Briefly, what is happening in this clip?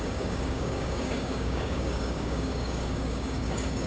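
Loaded ballast hopper wagons of a freight train rolling steadily past on the rails, with the steady drone of the train's diesel-electric locomotives underneath.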